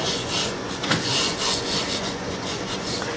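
Water-soluble oil pastel scraping across paper in short, repeated back-and-forth strokes as an area is coloured in with lines.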